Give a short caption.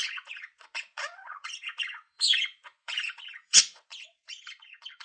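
Budgerigars chattering: a rapid, warbling run of chirps and squeaky squawks.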